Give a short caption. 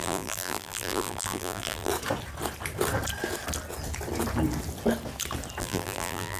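Two people eating rice and shrimp curry with their hands: chewing, with many short, irregular clicks and smacks as fingers mix rice on steel plates.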